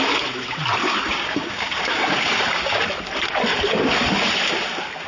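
Water splashing as feet wade through a shallow creek, irregular splashes over the steady run of the water.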